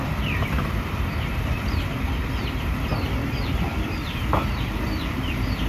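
Chickens calling in a steady run of short, high chirps, each falling in pitch, about two or three a second, over a low steady rumble.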